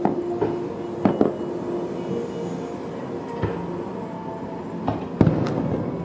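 Fireworks shells bursting in the distance: a series of sharp booms at irregular intervals, some in quick pairs, the loudest about five and a half seconds in.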